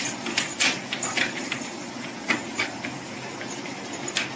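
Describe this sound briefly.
Treadmill running with a steady whir, with many sharp clicks and taps over it as a dog and a cat step on the moving belt.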